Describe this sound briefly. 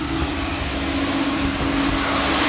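Engine noise of a passing vehicle.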